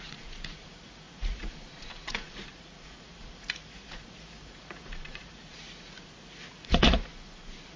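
Quadcopter arm assemblies handled and laid out on a tabletop: scattered light clicks and taps of plastic parts and wires, with a louder knock about six and a half seconds in as a part is set down.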